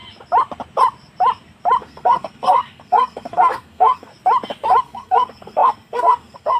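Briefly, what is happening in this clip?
White-breasted waterhen calls.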